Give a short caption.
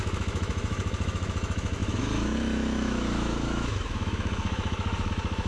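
KTM enduro dirt bike engines running as the bikes ride a rocky trail, the engine note rising and falling with the throttle.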